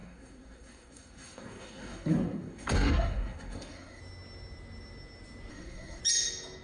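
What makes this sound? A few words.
thud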